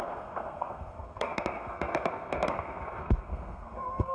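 Gunfire from an armed tribal clash: sharp shots at the start, then quick clusters of shots, several to a second, from about one and a half seconds in.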